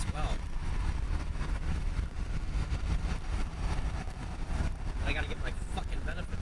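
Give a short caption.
Steady, loud low rumble of a car's tyres and engine at freeway speed, heard from inside the cabin.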